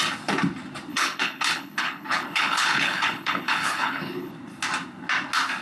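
Floor-hockey sticks clacking against each other and slapping on a hard floor, in quick, irregular sharp knocks.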